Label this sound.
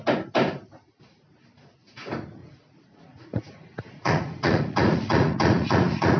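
hammer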